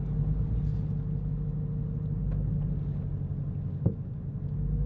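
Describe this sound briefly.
Pickup truck driving on a dirt track, heard from inside the cab: a steady low engine and road rumble with a faint steady hum, and a few sharp knocks from the tyres and cab.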